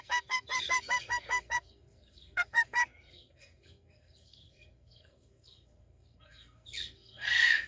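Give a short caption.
Indian ringneck parakeets calling in bursts.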